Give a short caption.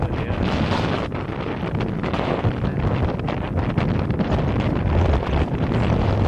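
Lamborghini Gallardo's V10 engine accelerating past.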